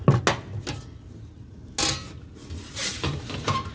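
Metal pizza peel knocking and clinking on a stainless steel work table, with one sharp clank about two seconds in. It then scrapes as it slides into the pizza oven under the pizza.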